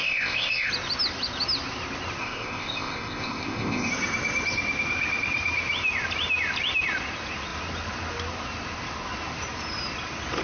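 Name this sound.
songbird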